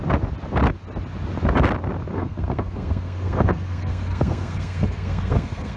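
Wind buffeting the microphone in uneven gusts, over a steady low hum from the cruise boat's engine.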